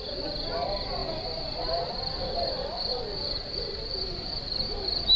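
Crickets chirping in a steady, high-pitched, pulsing trill.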